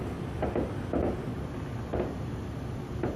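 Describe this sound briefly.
Distant fireworks going off: about ten sharp pops and bangs at irregular intervals over a faint steady background rumble.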